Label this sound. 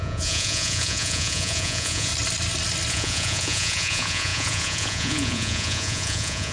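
frying food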